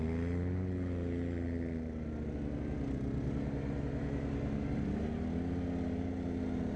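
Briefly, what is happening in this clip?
CFMoto 500A ATV's single-cylinder engine running under the rider, its pitch repeatedly rising and falling as the throttle is opened and eased.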